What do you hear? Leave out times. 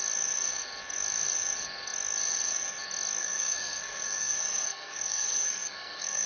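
Night chorus of calling animals.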